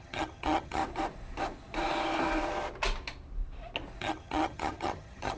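Recording of a printer at work, played back: a series of quick mechanical clicks, about a second of steady whirring, and a sharp snap about three seconds in, followed by more clicks and whirring.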